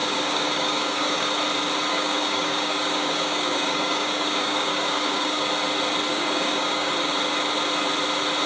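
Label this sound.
lathe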